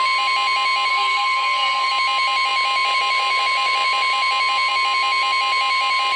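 Midland weather radio sounding a severe thunderstorm warning alert: the NOAA Weather Radio warning alarm tone, one steady high tone, with the radio's own rapid beeping alarm, about five beeps a second, joining about half a second in.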